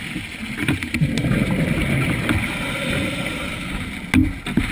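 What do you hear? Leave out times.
Underwater sound through a GoPro housing: a scuba diver breathing, with hissing inhales from the regulator alternating with the rush of exhaled bubbles.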